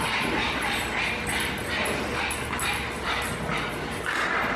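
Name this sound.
dog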